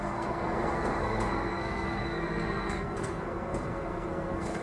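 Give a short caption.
Trolleybus running along the street, heard from inside: a steady electric hum under tyre and road noise, with light clicks and rattles.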